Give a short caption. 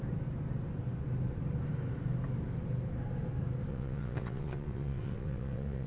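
Steady low rumble of a freight train.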